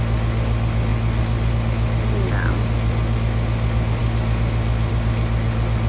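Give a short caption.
Steady low room hum, like a fan or air conditioner running, unchanging in level.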